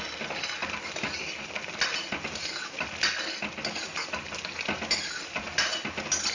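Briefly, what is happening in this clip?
Steel ladle stirring semolina into boiling water in a metal kadai, clinking and scraping against the pan again and again, over the steady hiss and bubbling of the boiling mixture.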